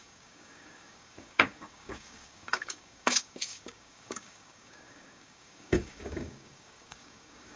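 Scattered light clicks and knocks of a sculpting tool and a clay piece being handled and set down on a desk, with a couple of heavier thumps about five and a half seconds in.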